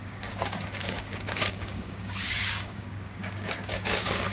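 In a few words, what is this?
plastic packaging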